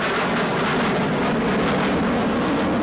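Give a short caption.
F-16 fighter jet's Pratt & Whitney F100 turbofan, heard loud as the jet flies by, its tone falling in pitch as it passes.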